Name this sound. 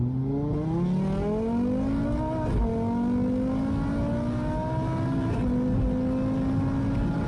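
car engine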